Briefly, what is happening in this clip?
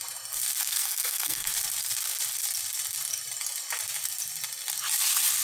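Drops of water sprinkled on a hot frying pan sizzling with a steady hiss, the test that the pan is hot enough for cooking.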